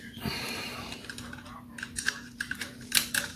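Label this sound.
clutch plates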